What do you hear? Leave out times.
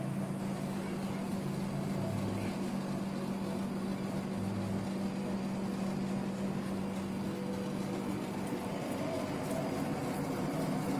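A steady low hum runs throughout over a background of noise, with no distinct events.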